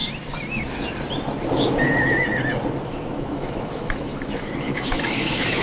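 Outdoor ranch ambience with a horse whinnying, a warbling call about two seconds in, and a couple of sharp clicks near the end.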